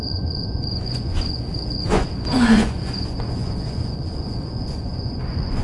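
Crickets chirping in a faint, steady, fast trill.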